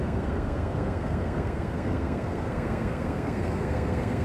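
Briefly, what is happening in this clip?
Ocean surf washing steadily against the rock shelf, with wind rumbling on the microphone.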